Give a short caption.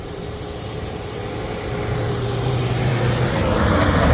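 Pickup truck running on a dirt course, getting steadily louder as it comes closer.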